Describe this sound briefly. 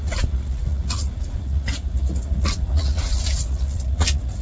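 Dough being kneaded by hand in an aluminium basin.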